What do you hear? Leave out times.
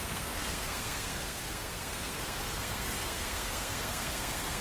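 Steady rain, an even hiss with no separate drops or knocks standing out.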